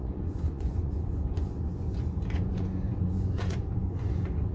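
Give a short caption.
Crinkling and rustling of a woven plastic sack and scraping of soil as hands firm potting soil around a seedling planted in it: a few short, scattered crackles over a steady low hum.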